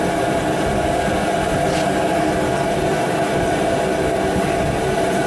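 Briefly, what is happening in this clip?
A steady mechanical hum with several steady tones runs throughout.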